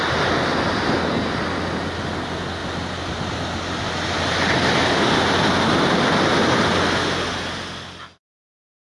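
Ocean surf: a steady wash of breaking waves that swells about halfway through, then fades and cuts off suddenly near the end.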